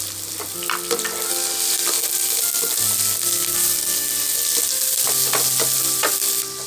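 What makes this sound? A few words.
frying onions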